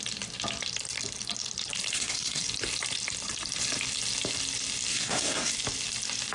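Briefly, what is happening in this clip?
Sliced onion, carrot and yellow pepper sizzling in hot oil and butter in a frying pan, with a wooden spoon scraping and knocking against the pan as the vegetables are stirred.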